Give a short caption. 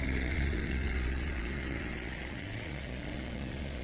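An engine running steadily at a low idle.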